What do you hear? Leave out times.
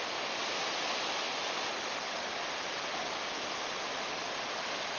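Iguazu Falls' Salto San Martín and neighbouring cascades thundering down: a loud, steady, even rush of falling water, more hiss than deep rumble, unchanging throughout.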